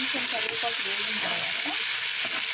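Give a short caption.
Ginger-garlic paste and green chillies frying in hot oil in a non-stick pan: a steady sizzle, with a spatula stirring and scraping the pan.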